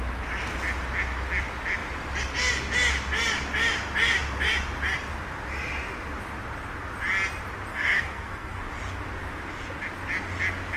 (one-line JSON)
{"title": "Troyes, France - Seine river in Troyes", "date": "2017-08-03 09:30:00", "description": "The Seine river flowing in Troyes city is absolutely not pastoral, there's cars everywhere and dense noise pollution. We are only 10 kilometers from Clerey, where the river was a little paradise. It changes fast.", "latitude": "48.30", "longitude": "4.08", "altitude": "105", "timezone": "Europe/Paris"}